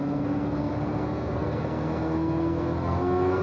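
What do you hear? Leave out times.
2017 Corvette Z06's supercharged 6.2-litre LT4 V8 at full throttle around a race track, heard from inside the cabin over steady tyre and road noise.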